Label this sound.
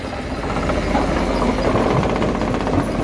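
jaw crusher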